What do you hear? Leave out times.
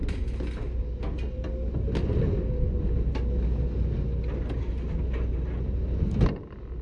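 Scrap metal clanking and banging, many separate knocks, as pieces are thrown out of a loaded pickup bed onto a scrap pile, over the steady low rumble of heavy machinery running.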